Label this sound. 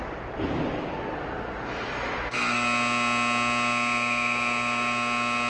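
arena horn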